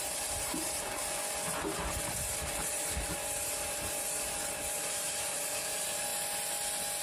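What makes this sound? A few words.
water tap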